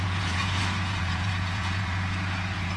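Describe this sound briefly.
An engine idling steadily close by, its low hum unchanging.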